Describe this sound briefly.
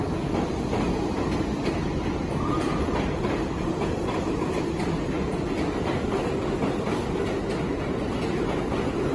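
New York City Subway train running past the platform.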